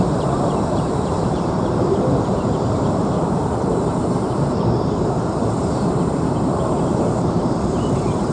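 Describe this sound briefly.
Steady low rumble of distant airport noise, with a steady high insect drone over it and a few faint bird chirps.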